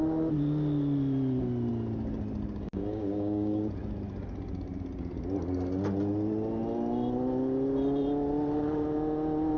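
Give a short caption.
Kawasaki inline-four motorcycle engine running under way.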